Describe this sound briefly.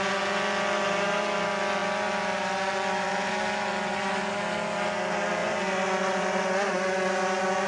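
DJI Phantom quadcopter's rotors humming steadily in flight: a whine of several close pitches stacked together, wavering slightly in pitch.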